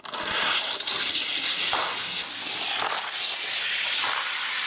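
Die-cast toy cars rolling down a plastic race track, a steady rushing noise that starts about half a second in after a brief silence.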